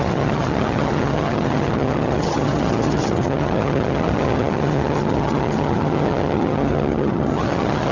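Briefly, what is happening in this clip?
Loud, steady rush of wind buffeting the onboard microphone of a flying RC combat model plane, mixed with the hum of its motor and propeller, whose pitch wanders up and down faintly.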